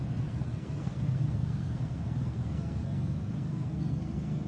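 Steady low rumble of street traffic, with motorcycles riding through a flooded road.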